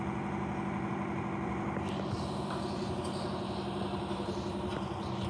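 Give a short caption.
Front-load garbage truck's diesel engine running.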